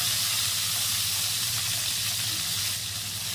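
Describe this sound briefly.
Cut tomato pieces hitting hot oil in a kadai, bursting into a loud sizzle the instant they land.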